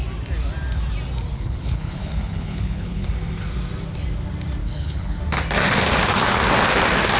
Zhongshan N. Rd., Tamsui Dist. - Traditional temple festivals
Traditional temple festivals, Firecrackers
New Taipei City, Taiwan, 21 June